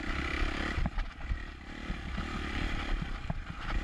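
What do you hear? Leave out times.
Off-road dirt bike engine revving up and down as the throttle is opened and closed repeatedly over rough trail, with a heavy low rumble of wind and jolting on the rider's camera.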